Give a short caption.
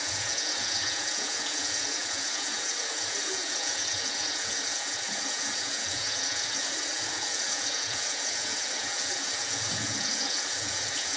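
A toothbrush scrubbing teeth, a rough back-and-forth rasping, over the steady hiss of water running from a bathroom tap.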